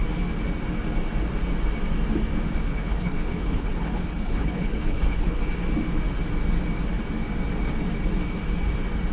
Sestri Levante, Metropolitan City of Genoa, Italie - Arrival in train in Sestri Levante
in an compartment of the italian train
dans le compartiment d'un train italien
binaural sound
son aux binauraux
Sestri Levante GE, Italy, 21 October 2016